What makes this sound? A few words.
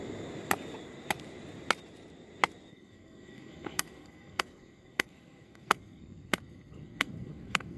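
machete chopping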